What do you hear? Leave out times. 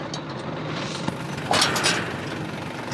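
Powertrac tractor's diesel engine idling steadily.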